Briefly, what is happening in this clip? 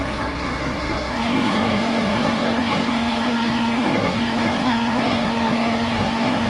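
Fire truck engines running steadily, a constant hum with a held tone.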